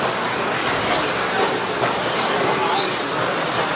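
A pack of 1:10 modified electric stadium trucks racing on dirt: the high whine of their brushless motors rising and falling over a steady rushing noise of the pack.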